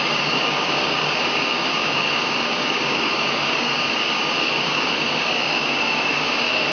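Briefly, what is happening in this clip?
Aquarium aeration running: a loud, steady hiss with no breaks, strongest in a high band, from the air supply bubbling through the live-fish tanks.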